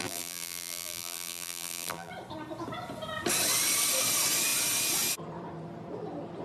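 Pneumatic drill run against a car's steel rocker panel in two bursts of about two seconds each. Each burst has a high whine over a hiss of air, and each starts and stops abruptly.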